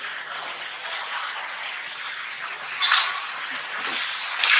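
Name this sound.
bird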